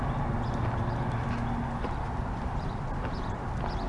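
Footsteps crunching on a gravel road in a steady walking rhythm.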